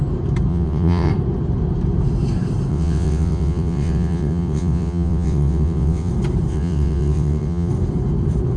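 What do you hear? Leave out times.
Airbus A330-300 airliner's jet engines, a steady low rumble with a faint hum.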